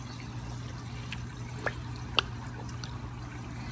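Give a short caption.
Steady trickling water of a koi pond over a low, constant hum.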